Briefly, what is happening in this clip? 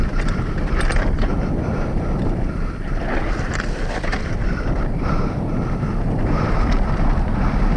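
Wind buffeting the microphone over the rattle, clicks and knocks of a hardtail mountain bike riding down rocky, loose ground.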